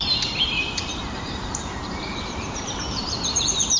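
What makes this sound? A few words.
songbird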